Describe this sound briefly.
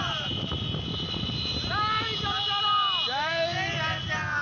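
A column of motorcycles riding together, with the low rumble of their engines, and voices calling and shouting over it again and again.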